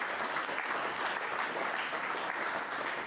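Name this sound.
applause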